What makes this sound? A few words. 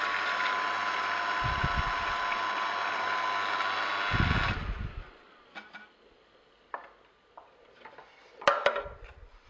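juicer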